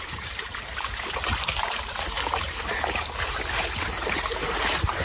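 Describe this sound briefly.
Splashing and sloshing of dogs wading through a shallow creek, over the steady rush of the stream, with wind rumbling on the microphone.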